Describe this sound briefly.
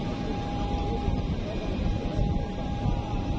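A parked business jet's turbine running with a steady high whine over a loud rushing noise, with crowd voices mixed in.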